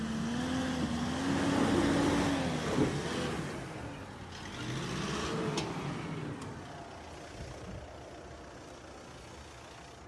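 Off-road pickup's engine revving under load as it crawls over a rocky slope. The engine rises in pitch over the first couple of seconds, then swells again about five seconds in, with a sharp knock around three seconds in. It fades toward the end.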